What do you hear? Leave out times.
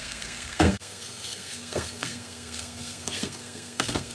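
Stir-frying rice with diced turkey sausage and onion in a nonstick skillet: hot fat sizzling under the spatula's irregular scrapes and knocks on the pan as the rice is tipped in and tossed. The sharpest knock comes late on.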